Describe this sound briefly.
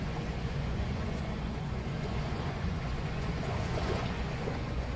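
Small waves washing onto a sandy beach.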